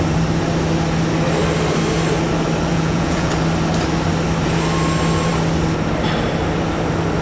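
Steady drone of automated assembly-line machinery on a factory floor, a constant low hum under a hiss, with a few faint clicks from the line's pneumatic grippers and fixtures.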